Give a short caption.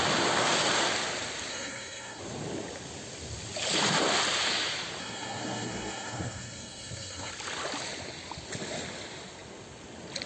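Small waves breaking and washing up a pebble beach.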